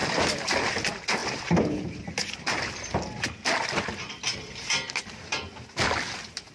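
Irregular knocks, thuds and cracks of green banana bunches being handled: stalks cut and bunches set down and knocked against the metal truck body and wash tank.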